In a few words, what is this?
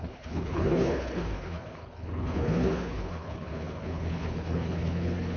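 car engine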